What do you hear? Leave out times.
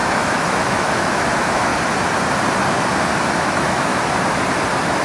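River water rushing steadily over a low weir and through shallow rocky riffles, an even, unbroken rush of white noise.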